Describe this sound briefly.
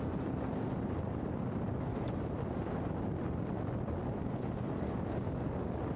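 1972 Ford Bronco race truck running hard off-road: steady engine noise under heavy wind and terrain rumble.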